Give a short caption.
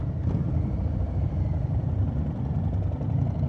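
Harley-Davidson V-twin engine running under way, recorded from the bike itself.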